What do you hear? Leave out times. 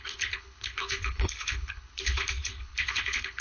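Typing on a computer keyboard.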